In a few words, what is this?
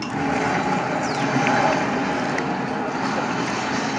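vehicle engine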